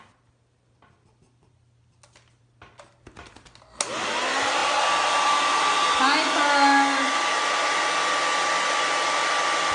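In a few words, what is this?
hair dryer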